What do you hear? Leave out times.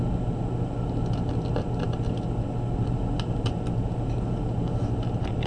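Light scattered plastic clicks and taps as a laptop battery is worked loose and lifted out of its bay in the open chassis.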